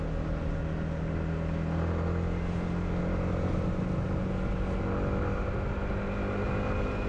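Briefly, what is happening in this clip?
Yamaha MT15's 155 cc single-cylinder engine running under way.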